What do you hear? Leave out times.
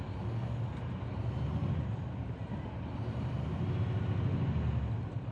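Caterpillar C13 diesel engine of a 2009 NABI 40-SFW transit bus running under way, heard inside the cabin from the rear seats as a steady deep drone.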